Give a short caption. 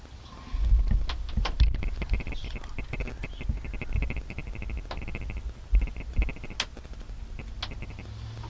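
Handling noise from a hand-held camera.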